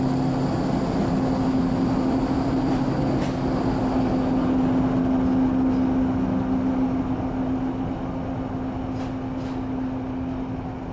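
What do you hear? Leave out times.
Class 721 diesel locomotive hauling a GWTR diesel multiple unit away, its engine a steady hum that fades gradually as the train pulls off.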